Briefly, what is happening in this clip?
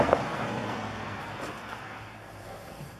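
A car passing by.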